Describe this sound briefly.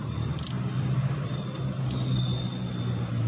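Toyota Vios engine running steadily at idle, with a few sharp clicks over it.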